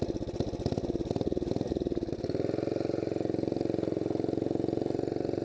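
Small gas mini bike engine idling with an uneven pulsing beat. About two seconds in it picks up speed and settles into a steady, even run as the bike pulls away.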